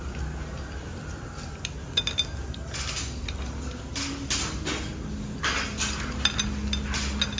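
A spoon clinking and tapping lightly against ceramic bowls and a plate, a few scattered clinks with a short ring.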